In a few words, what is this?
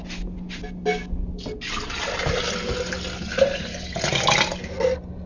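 sink water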